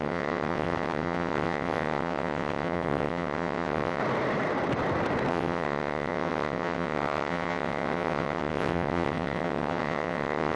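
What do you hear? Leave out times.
Ganga Gomti Express passing on the adjacent track. Its locomotive horn sounds a long multi-tone blast that grows louder as it approaches.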